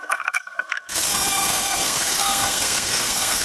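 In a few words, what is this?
pipe cutter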